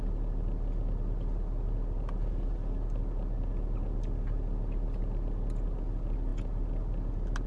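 Steady low rumble of a car's engine and cabin, heard from inside the car, with a few faint ticks.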